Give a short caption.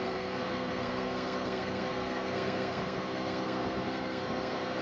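Motorboat engine running steadily at cruising speed over a constant rush of wind and water.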